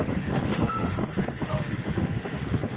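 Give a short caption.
Pedestal fan's air stream buffeting the phone's microphone: a loud, rough rumble with constant rapid flutter.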